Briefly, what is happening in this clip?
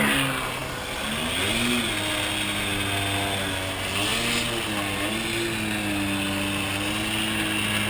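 Radio-controlled model Cub airplane flying overhead, its engine and propeller giving a faint, steady drone whose pitch dips and climbs again as it passes and changes throttle.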